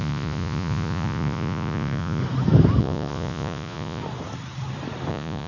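Small surf breaking on a sandy beach with wind on the microphone, over a steady low hum; a louder rumble of wind about three seconds in.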